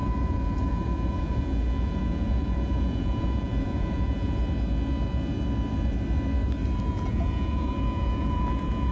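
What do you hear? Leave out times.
Steady cabin noise of an Airbus A321neo in its climb: a heavy low rumble of the CFM LEAP-1A engines and the airflow, with a steady whine of engine tones on top.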